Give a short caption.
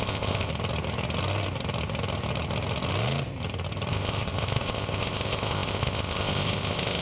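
1963 Ford Falcon drag car's engine running loud just after start-up, idling with several short throttle blips that rise and fall.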